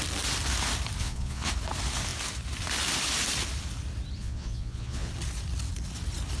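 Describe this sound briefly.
Bur cucumber vines and leaves rustling and tearing as they are gathered and pulled up by hand.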